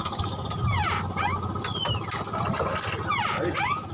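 Fishing reel whirring and squealing while a big fish is played on the line, its pitch sweeping down and back up about once a second.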